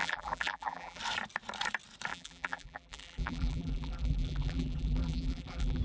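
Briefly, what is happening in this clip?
Stone pestle crushing and scraping dry red chillies, almonds, coriander and cumin on a flat stone grinding slab (sil-batta): a fast, irregular run of cracks, clicks and stone-on-stone scrapes.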